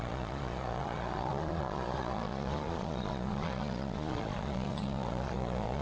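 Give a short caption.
Steady low hum of a motor vehicle engine running.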